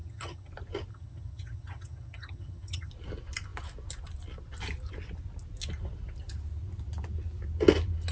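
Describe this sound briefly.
A person eating with a fork from a plastic container.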